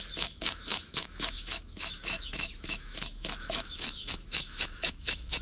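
A butter knife scraping the scales off a whole sea bass in quick, even strokes, about five or six a second, working up from the tail.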